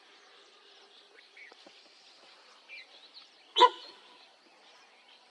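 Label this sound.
sambar deer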